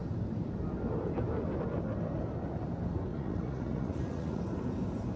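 Steady rumble of military display jets' engines overhead as the formation splits apart trailing smoke.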